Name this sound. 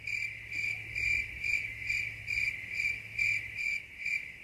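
cricket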